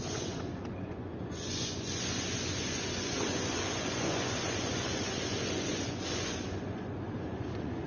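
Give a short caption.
Bursts of hissing over a steady background rumble.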